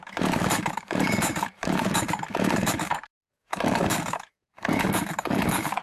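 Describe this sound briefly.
Two-stroke chainsaw being pull-started over and over, the engine cranking in quick repeated strokes without catching and running. The run of pulls breaks off for a moment a few times: a saw with starting problems.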